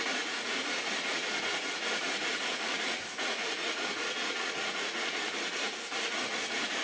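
Loud, steady hiss of static-like noise, briefly dipping about three seconds in and again near the end.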